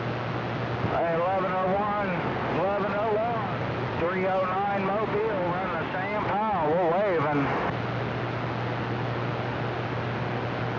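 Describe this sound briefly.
CB radio receiver giving loud, steady static hiss with a low hum, as on an open carrier.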